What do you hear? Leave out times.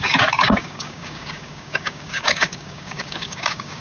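Collage papers being handled, torn and cut with scissors: irregular rustling and tearing with scattered sharp snips and clicks.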